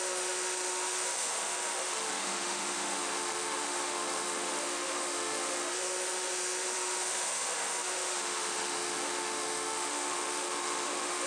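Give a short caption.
Wood-Mizer LT40 Super Hydraulic portable band sawmill running under load as its band blade saws through a log, the engine holding a steady pitch.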